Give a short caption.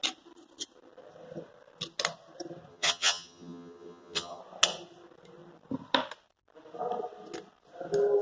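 Blue plastic snap-off utility knife being handled while a new blade is fitted and slid out: a series of sharp plastic clicks from the slider ratchet and parts snapping together, with stretches of plastic and metal scraping in between.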